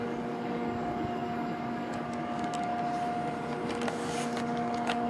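A steady mechanical hum holding one pitch with its overtones, over a soft background hiss, with a few faint clicks near the end.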